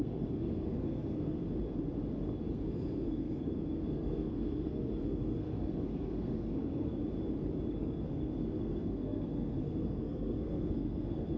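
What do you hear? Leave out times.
Steady cabin noise of a Boeing 737-800 in flight: the rush of air along the fuselage blended with the drone of its CFM56 engines, unchanging throughout, with a faint steady high whine.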